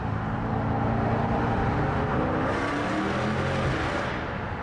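Mercedes-Benz C63 AMG's 6.2-litre M156 V8 with long-tube headers and an Armytrix full exhaust, pulling hard under load, heard from inside the cabin.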